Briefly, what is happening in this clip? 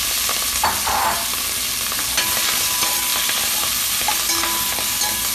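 Halved Brussels sprouts sizzling loudly in hot butter and oil in a ceramic-coated pot, the sizzle slowly easing. A metal spoon scrapes and clicks against the pot as they are stirred.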